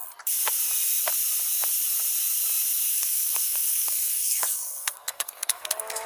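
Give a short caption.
Electric angle grinder grinding rivet heads off a motorcycle clutch housing: a loud, steady hiss of the disc on metal.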